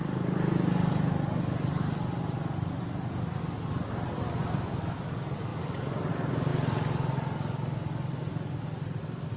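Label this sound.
vehicle engine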